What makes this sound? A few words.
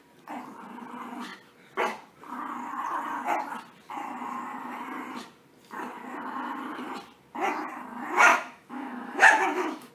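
puppy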